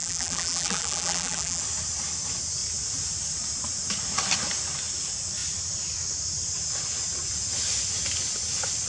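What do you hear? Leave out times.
Outdoor ambience.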